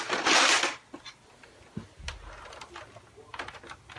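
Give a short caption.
Hard plastic clicks and scrapes as foam Nerf Mega darts are pushed into a plastic dart clip and the clip is handled on a Nerf Mega blaster.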